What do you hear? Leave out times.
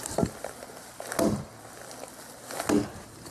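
Cold Steel Trail Hawk tomahawk chopping into a dead log.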